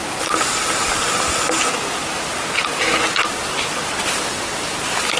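Chickens foraging in dry leaf litter: scattered short, sharp crackles and clicks, a few in quick pairs, over a faint steady hiss. There is no crowing.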